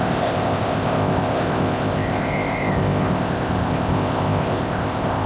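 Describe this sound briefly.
Steady, even outdoor rumble of background noise with no single clear source, strongest in the low range.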